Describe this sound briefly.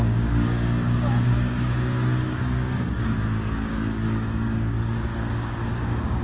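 A motor vehicle's engine running with a steady low hum that slowly fades away.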